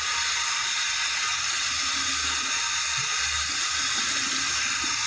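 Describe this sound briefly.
Bathroom tap running steadily into a sink, with hands splashing warm water onto the face to rinse off a clay mask.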